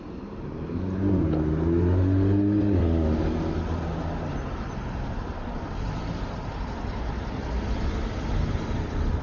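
A car passing close by, its engine note rising as it accelerates and loudest about two and a half seconds in, then fading into a steady low rumble of street traffic.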